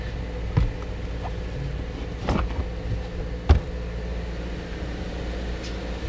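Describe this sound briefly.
A Subaru hatchback's rear hatch and doors being handled: several short knocks and clunks.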